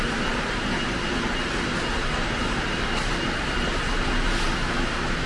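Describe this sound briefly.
Steady hum and rush of an underground subway station platform's machinery, ventilation and equipment.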